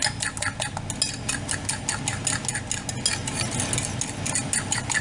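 Fork beating eggs and grated Parmesan in a ceramic bowl, tapping the bowl's sides in quick clicks about five a second, over a low steady hum.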